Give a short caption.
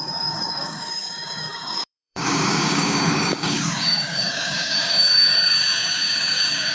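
Turbine engine of a military light helicopter running on the ground: a steady high whine over a broad rushing noise.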